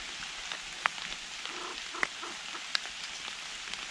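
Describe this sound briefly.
Light rain on wet forest leaves: a steady soft hiss with scattered sharp ticks of single drops.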